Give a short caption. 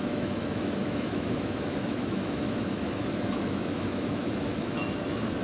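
Steady loud roar of a commercial kitchen's gas range and extractor hood.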